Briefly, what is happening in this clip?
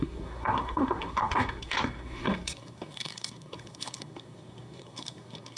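Shredded cabbage and lettuce crinkling as hands press them into a plastic lunch box. Later a run of sharp clicks and knocks as the lunch-box lids are snapped shut and the boxes stacked.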